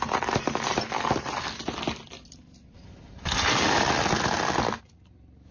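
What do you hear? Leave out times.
A car tyre crushing plastic toy cars: several separate bursts of cracking and crunching as the plastic breaks apart.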